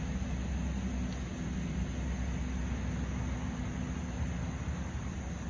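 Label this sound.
road traffic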